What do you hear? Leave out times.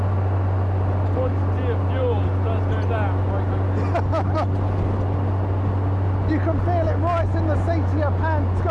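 Supercharged 2.0-litre Honda four-cylinder of an Ariel Atom 3.5 accelerating hard through the gears.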